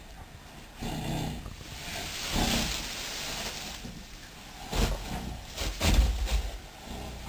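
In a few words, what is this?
animal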